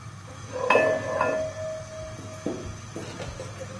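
A spoon knocking twice against an aluminium cooking pot about a second in, knocking ghee off into the pot; the pot rings for about a second and a half afterwards. A few lighter knocks follow.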